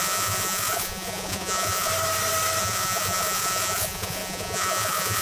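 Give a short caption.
CNC lathe turning a metal shaft in successive passes.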